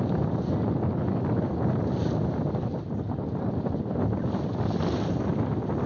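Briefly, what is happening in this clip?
Wind buffeting the microphone on the deck of a car ferry crossing the Danube: a loud, steady rushing noise that flickers in strength throughout.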